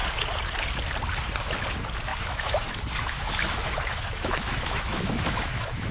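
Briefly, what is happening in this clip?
Strong wind buffeting the microphone over water splashing and lapping around a kayak being paddled through choppy waves.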